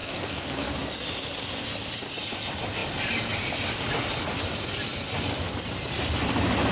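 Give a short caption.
Double-stack intermodal freight train rolling past, its container well cars making a steady loud rolling noise of steel wheels on rail, with thin high-pitched wheel squeal wavering in and out above it.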